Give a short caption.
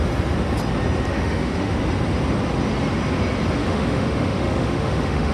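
Steady rumble and hiss of jet airliners running on the apron.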